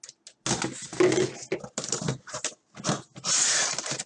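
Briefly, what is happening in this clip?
A box cutter slicing the tape on a cardboard shipping case, and the case's cardboard flaps being pulled open and handled: a run of irregular scrapes, rips and knocks.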